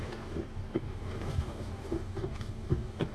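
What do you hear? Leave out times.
Irregular clicks and knocks from a BMW E46's clutch pedal, pressed and released by foot over and over after the clutch hydraulics were freshly bled, over a steady low hum.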